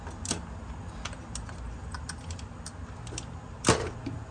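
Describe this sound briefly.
Socket wrench with an extension and spark plug socket clicking and clinking as spark plugs are threaded in and tightened.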